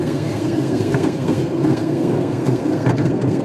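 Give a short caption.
Roller coaster train rumbling along its track, heard from aboard the car, with a few sharp clacks; the rumble grows gradually louder.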